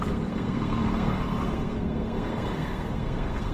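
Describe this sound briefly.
Motor traffic on a main road, heard from a moving bicycle: steady rumbling road noise.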